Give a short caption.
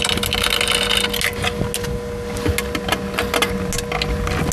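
Scattered clicks, clinks and knocks of metal parts and hand tools being handled while a scanner's photomultiplier and mirror assembly is taken apart. A faint steady hum runs underneath.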